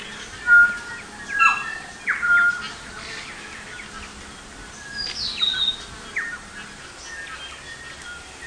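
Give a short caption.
Forest birdsong from several native New Zealand birds: a scattered mix of short chirps, whistles and calls overlapping one another.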